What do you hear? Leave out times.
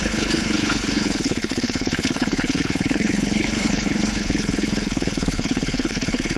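Dirt bike engine idling steadily.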